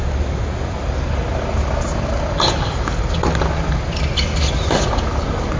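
Tennis ball struck during a rally on a hard court: three sharp pops about a second apart in the middle, the loudest from the nearest racket, over a steady low background rumble.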